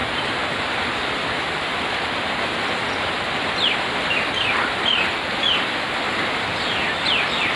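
Steady rain hiss, with a bird calling in a series of short, quick falling chirps from about halfway through.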